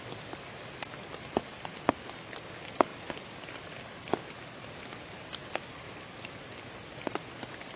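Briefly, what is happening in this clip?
Rain in a forest.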